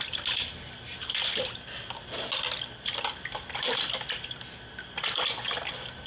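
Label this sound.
water splashing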